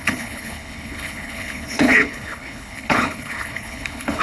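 Metal spoon stirring chunks of fish in thick sauce in a frying pan, scraping against the pan about four times, over a low steady sizzle.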